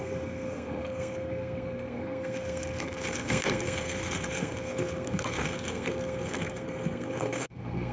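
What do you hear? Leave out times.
A cat clawing and biting at a torn hole in a cardboard box.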